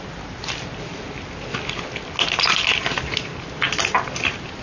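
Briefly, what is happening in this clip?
Slime being squeezed and kneaded in the hands, giving faint sticky, crackly squelches in short bursts.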